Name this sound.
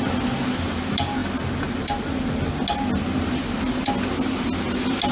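relay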